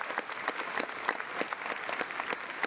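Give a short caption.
Large audience applauding, dense steady clapping of many hands.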